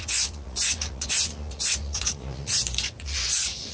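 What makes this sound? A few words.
spray can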